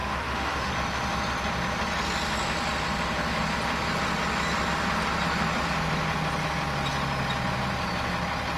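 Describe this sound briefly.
Diesel engine of a New Holland tractor running as it drives up, towing a Bunning muck spreader.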